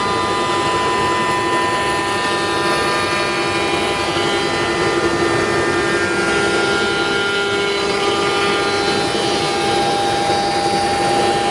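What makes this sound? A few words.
CNC router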